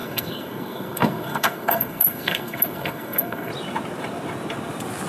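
Irregular metallic clicks and taps from a hand tool and fasteners as a steel bar is bolted back onto a car's front end. Most of them come in a cluster from about one to three seconds in.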